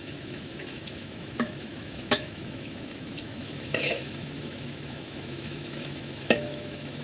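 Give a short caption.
Battered cauliflower florets deep-frying in hot oil in a wok, a steady sizzle, with a spatula stirring them and clicking against the pan several times.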